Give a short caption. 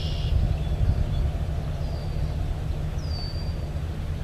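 A bird's short, high, down-slurred chirps, repeated irregularly, with a few brief raspier calls mixed in, over a steady low background rumble.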